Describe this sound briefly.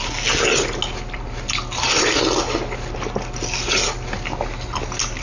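Watermelon being bitten and chewed up close.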